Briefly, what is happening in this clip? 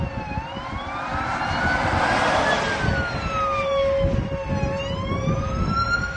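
A siren wailing.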